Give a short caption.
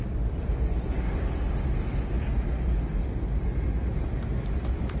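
Freight train of covered hopper cars rolling past on an elevated line: a steady, low rumble of wheels on rail, with a few faint clicks late on.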